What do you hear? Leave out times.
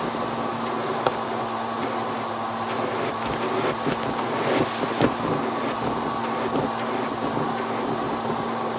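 Vacuum cleaner running steadily through its hose and crevice tool, a high whine over a low hum, as it sucks small bits of debris off a shag carpet.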